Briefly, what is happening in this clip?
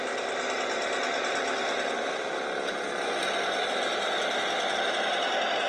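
Recorded MAN Schienenbus (German railbus) diesel engine sound, played by a DCC sound decoder through a small EM2 speaker in a model railcar.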